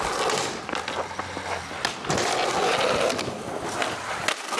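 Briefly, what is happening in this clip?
Skateboard wheels rolling on asphalt and ramp surfaces, with several sharp clacks of the board hitting the ground and ramp along the way.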